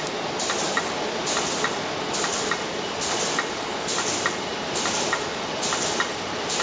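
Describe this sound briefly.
Reel-fed die-cutting machine running, its die press stamping through a web of printed paper fed off a roll.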